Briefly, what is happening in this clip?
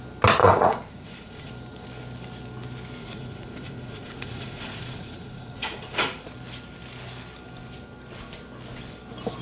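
Kitchenware clattering.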